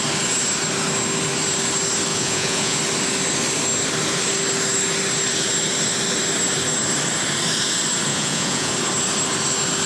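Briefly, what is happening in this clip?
Air Force One, a Boeing VC-25A (747) with four turbofan engines, taxiing at low thrust. It makes a steady jet rush with a constant high whine over it.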